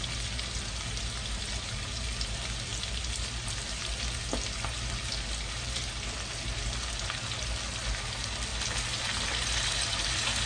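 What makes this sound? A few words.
frying food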